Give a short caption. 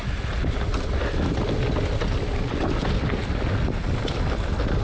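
Wind rushing over a handlebar-mounted action camera's microphone as a mountain bike rolls fast down a dry dirt trail. Tyre noise on dirt and leaves runs under it, along with frequent small rattles and knocks from the bike over bumps.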